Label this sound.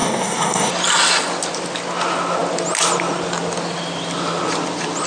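clicks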